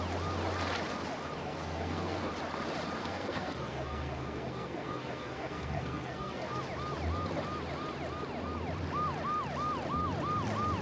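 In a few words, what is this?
siren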